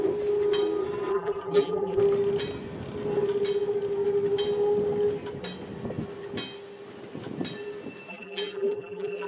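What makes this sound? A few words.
electric locomotive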